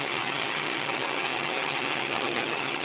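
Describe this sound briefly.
Countertop blender motor running steadily at high speed, puréeing soaked guajillo chiles with garlic and onion into a red chile sauce.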